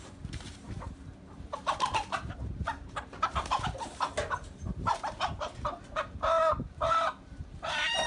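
Chickens squawking and clucking as they are caught in a fishing net, a run of short calls starting about one and a half seconds in, with the loudest and longest squawk near the end.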